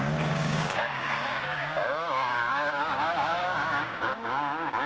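A pack of 250cc motocross bikes, their two-stroke engines revving up and down together, many pitches rising and falling over one another from about half a second in.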